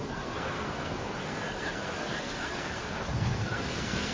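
Sea surf washing over rocks with a steady rush, swelling as a wave breaks about three seconds in, while birds call over it in many short, quick chirps.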